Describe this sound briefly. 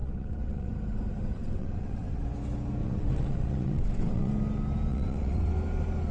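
MAN Lion's City A20 NL city bus heard from inside the cabin, its engine pulling the bus along.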